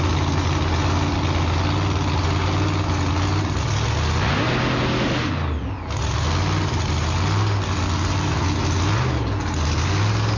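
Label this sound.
drag car engine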